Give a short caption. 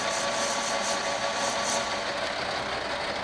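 Lathe running steadily while a carbide-insert turning tool cuts into a spinning kingwood handle blank.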